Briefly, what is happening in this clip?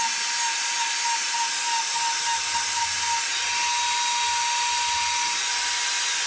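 Die grinder fitted with a flame burr, grinding over-burnt char off a torched wood carving: a steady high whine over a gritty hiss.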